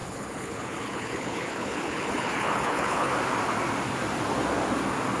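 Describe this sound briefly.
Outdoor ambience: insects droning steadily at a high pitch, with a few faint short chirps.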